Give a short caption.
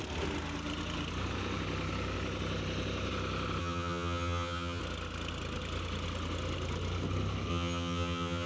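Tractor diesel engine running steadily at low speed.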